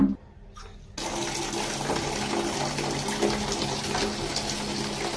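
A short knock at the start, then about a second later a tap turned on, water running steadily and hard into a bucket.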